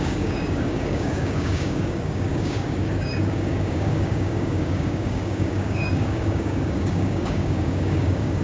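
Steady low machine hum of shop coolers and air conditioning, with a short faint high beep repeating about every three seconds, four times.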